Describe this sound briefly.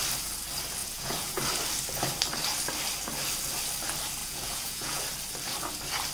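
Wooden spatula stirring boiled chickpeas through a sizzling spice masala in a nonstick kadai: repeated irregular scraping strokes over a steady frying hiss.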